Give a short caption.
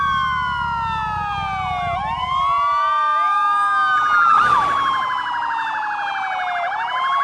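Police siren wailing in slow rising and falling sweeps, several layers overlapping, with brief quick yelp passages now and then. A low rumble comes and goes underneath.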